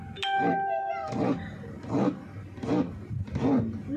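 Kitchen knife slicing through firm food onto a plastic cutting board, tapping roughly every three-quarters of a second. About half a second in there is a sharp click followed by a steady ringing tone lasting about a second.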